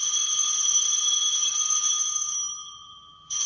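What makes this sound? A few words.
bell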